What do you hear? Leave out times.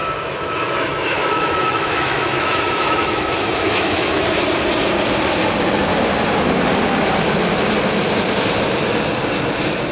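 Airbus A380-841 airliner on landing approach, its four Rolls-Royce Trent 970 turbofans passing low overhead: a jet rumble and whine that grows steadily louder.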